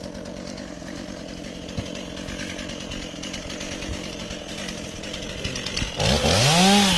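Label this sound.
chainsaw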